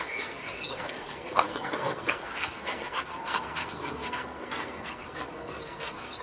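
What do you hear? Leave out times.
Two Schapendoes dogs play-wrestling on grass, panting, with many short scuffling knocks and brief vocal sounds as they tussle.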